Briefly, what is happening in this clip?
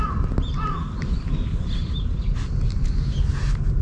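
Orange tabby cat meowing while being stroked along its back and tail base.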